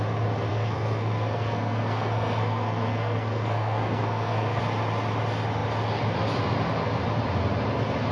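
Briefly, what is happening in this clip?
Electric guitar played through an amplifier as a loud, steady noise drone.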